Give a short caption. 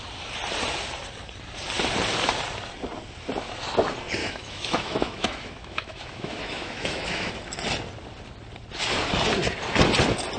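Nylon fabric of a Clam Voyager pop-up screen shelter rustling and flapping in irregular bursts as the collapsed shelter is pulled open and its panels are pushed out, with a few sharp knocks from the frame and footsteps on gravel.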